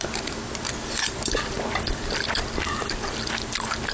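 A person chewing a mouthful of fried rice close to the microphone, with scattered sharp wet mouth clicks and lip smacks.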